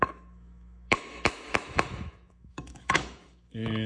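Steel claw hammer tapping a headless nail into a pine board: a single tap, then four quick light taps about a second in, and a few more near the end.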